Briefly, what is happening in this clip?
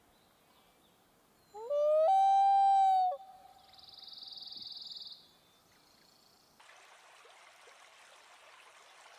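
Common loon wailing.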